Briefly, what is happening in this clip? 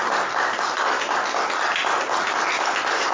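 Congregation applauding.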